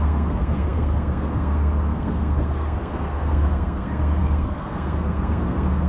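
Steady rumble of city road traffic, cars passing on a busy street.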